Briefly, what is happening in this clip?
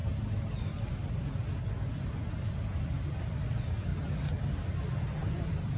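Steady outdoor background rumble with an even hiss, with a few faint, short high-pitched chirps scattered through it.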